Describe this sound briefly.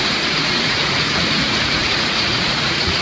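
Steady, even hiss of background noise.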